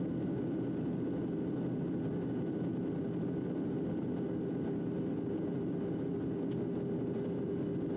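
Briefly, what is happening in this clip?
Steady cabin roar of a Boeing 737-700 in flight, heard inside the cabin by the wing: the drone of its CFM56-7B turbofan engines mixed with airflow noise, with a few steady humming tones running through it.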